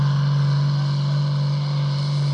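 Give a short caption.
John Deere farm tractor's diesel engine running hard at a steady, high speed while pulling a weight-transfer sled under full load.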